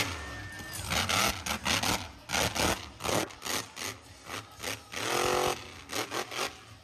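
Monster truck engine revving hard in bursts, rising in pitch about halfway through and again near the end, mixed with repeated thuds and crashes as the truck lands jumps and bounces over dirt mounds.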